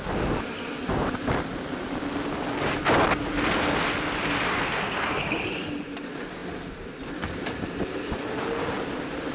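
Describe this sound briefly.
Electric indoor go-kart racing heard from the driver's helmet: the kart's motor whine wavering with speed under heavy wind and tyre rush, with several short tyre squeals in the corners and a couple of sharp knocks.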